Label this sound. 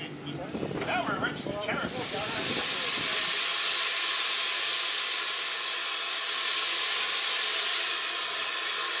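steam locomotive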